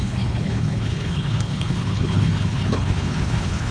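Road traffic: a steady low engine rumble from cars and motorbikes, with a few faint clicks.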